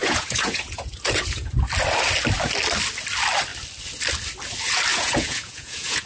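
Seawater sloshing and splashing irregularly against the hull of a small wooden outrigger boat, over a low rumble.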